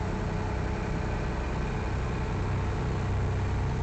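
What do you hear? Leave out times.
Motorboat engine running steadily under way, heard from inside the boat's wooden cabin as a loud, constant low drone.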